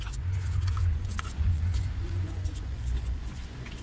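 Small metal hand tools clicking and tapping against engine parts around the timing belt, over a steady low hum.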